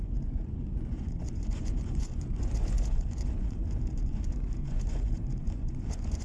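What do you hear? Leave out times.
Car driving on a snow-packed road, heard from inside the cabin: a steady low rumble of engine and tyres, with a light irregular crackle over it.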